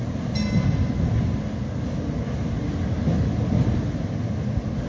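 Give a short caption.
Heritage electric tram running along its track toward the listener, a steady low rumble of wheels and motor.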